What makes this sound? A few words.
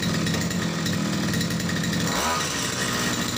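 grass trimmer engine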